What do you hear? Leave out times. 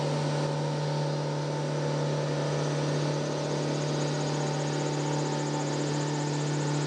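Engine of a river sightseeing boat running at a steady cruise.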